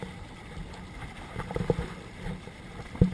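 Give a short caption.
Water rushing along a Hobie Cat catamaran's hull under sail, heard close from a camera mounted on the boat, with a few sharp knocks.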